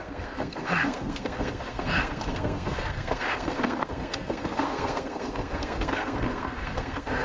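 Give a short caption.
Mountain bike descending a rough rocky trail: continuous tyre noise over loose stone and gravel, with frequent sharp knocks and rattles from the frame, chain and suspension as it hits rocks.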